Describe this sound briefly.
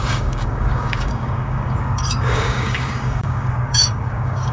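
Scattered sharp metal clicks and clinks of bolts, washers and nuts being fitted by hand into square steel caster legs on a steel welding table, over a steady low hum.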